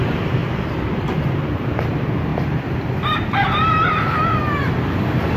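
A rooster crowing once, about three seconds in: a couple of short notes, then a long held note that sinks slightly as it ends. Steady street traffic noise runs underneath.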